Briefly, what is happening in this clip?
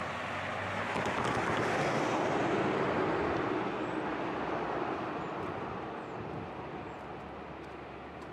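A box truck drives off over the grade crossing.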